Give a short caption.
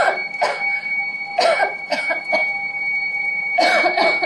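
A person coughing in several harsh bouts.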